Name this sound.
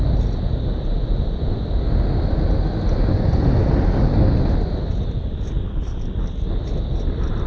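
wind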